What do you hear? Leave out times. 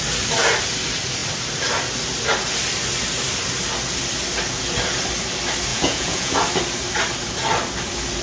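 Split peas (dal) frying in hot oil in an aluminium karahi, a steady sizzle with a metal spoon stirring and clinking against the pot now and then.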